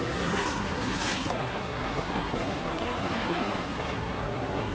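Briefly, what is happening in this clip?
Caribbean Sea surf: waves washing in steadily, with wind rumbling on the microphone.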